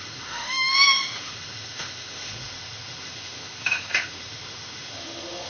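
Kabab gravy sizzling steadily in a pot on the stove, its ghee frying on top. A short rising pitched call cuts across about half a second in, the loudest thing heard, with two brief ones around three and a half seconds in.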